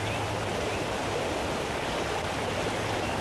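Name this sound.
songbird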